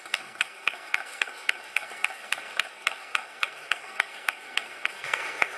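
Audience applauding, with one pair of hands close by clapping sharply and steadily about three times a second over the general applause.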